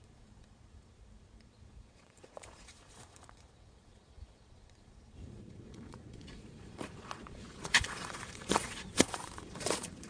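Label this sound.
footsteps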